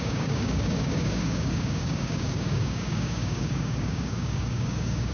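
Steady, low rushing outdoor background noise with no distinct calls or knocks.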